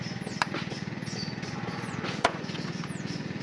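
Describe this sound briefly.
Hammer striking a hand-held steel chisel against a stone slab, cutting a hole for splitting wedges.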